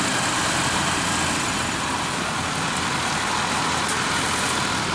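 Engine of a tracked rice-harvesting machine running steadily, with one brief click about three and a half seconds in.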